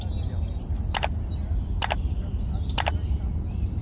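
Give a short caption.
Outdoor ambience with songbirds calling.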